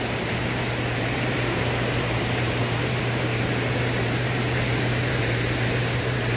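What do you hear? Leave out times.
Turbulent water boiling up in a hydroelectric dam's tailrace from the turbine outflow.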